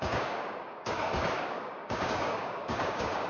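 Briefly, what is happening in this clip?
Around twenty 9 mm pistol shots fired at an irregular pace, some in quick doubles, from a Ruger MAX-9. Each shot has a long echoing tail in the indoor range.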